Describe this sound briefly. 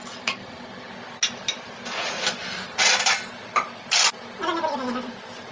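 A metal spatula clinking and scraping against an aluminium pressure cooker as rice and dal are stirred into boiling water.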